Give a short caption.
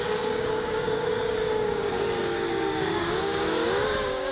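Brushless motors and propellers of a 250-size FPV racing quadcopter whining in fast, low flight. The pitch holds steady.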